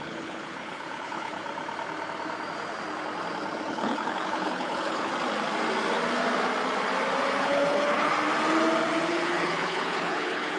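Diesel engine of a loaded Mitsubishi Fuso Colt Diesel dump truck accelerating as it pulls away past. The pitch rises as it picks up speed, and it grows louder toward a peak about eight and a half seconds in, then eases slightly as it moves off.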